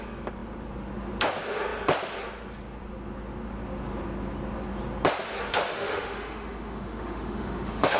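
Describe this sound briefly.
Heckler & Koch USP .45 pistol fired one shot at a time: about a dozen sharp shots at uneven intervals, some in quick pairs, each with a brief echo off the range walls. A steady low hum runs underneath.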